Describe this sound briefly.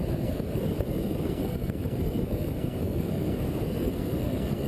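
Loud, steady wind rumble buffeting the microphone on a bicycle speeding downhill on a paved road.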